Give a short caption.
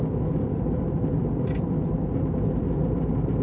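Steady cabin roar of an Airbus A321 airliner in descent: engine and airflow noise, with a faint steady hum under it and a few light clicks.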